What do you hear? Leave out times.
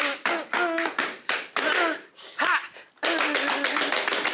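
Tap shoes of two dancers striking a hard dance board in a fast rhythm of toe taps, heel drops and stamps.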